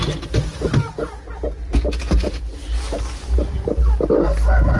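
Broody Aseel hen clucking on her nest of hatching eggs as she is disturbed, with scattered knocks and rustling of handling.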